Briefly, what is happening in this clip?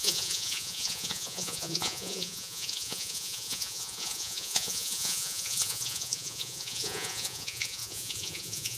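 Masala-coated fish pieces deep-frying in hot oil: a steady crackling sizzle, with a few sharp clicks along the way.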